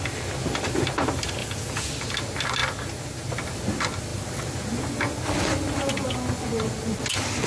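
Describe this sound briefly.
Light, irregular metallic clicks and clinks of a steel double-row timing chain on a Nissan YD25 diesel engine being handled over its sprockets by gloved hands.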